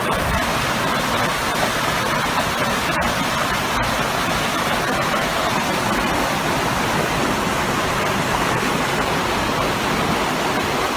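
Hot thermal spring water rushing down a concrete channel: a steady, even rush of water.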